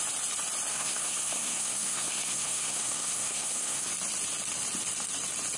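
Batter-coated colocasia leaf roll deep-frying in hot oil in a kadhai: a steady sizzle that eases slightly.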